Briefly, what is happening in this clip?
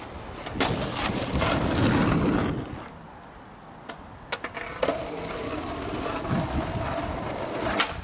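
Skateboard wheels rolling over rough asphalt, swelling and fading as the rider passes, with several sharp clacks of the board hitting the ground.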